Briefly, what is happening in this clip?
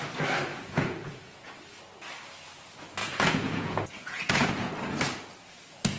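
Wire grill racks and whole suckling pig carcasses being set down and shifted on a stainless steel table: about half a dozen sharp knocks and metallic clatters, with quieter handling noise between them.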